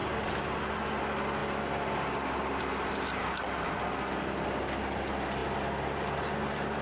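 Steady engine and road noise heard inside a Volkswagen T5 van's cabin while driving, with a low hum throughout and a few light clicks about two and a half to three and a half seconds in.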